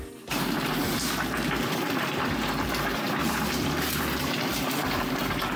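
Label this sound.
water tap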